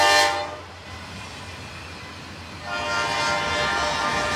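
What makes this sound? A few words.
train horn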